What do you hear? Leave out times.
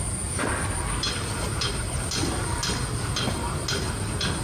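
Chickens clucking, over a steady high drone of insects.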